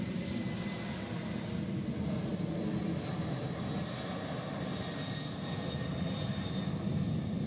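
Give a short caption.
Boeing 747 freighter's four jet engines at takeoff power as it rolls down the runway.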